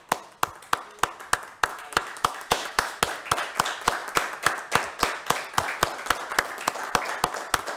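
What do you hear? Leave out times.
Applause.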